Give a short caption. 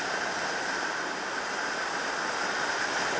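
Steady wind rush buffeting the microphone of a moving motorcycle, a 2003 Yamaha YZF600R Thundercat at cruising speed.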